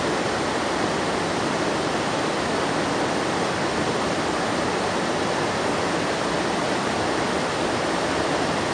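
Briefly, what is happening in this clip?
A swollen mountain river after heavy rain, fast water rushing over rocks as a steady, loud rush.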